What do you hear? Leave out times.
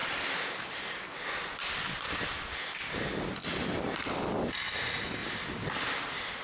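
Inline roller hockey play: skate wheels rolling and scraping on the rink floor, broken by several sharp clacks of sticks and puck.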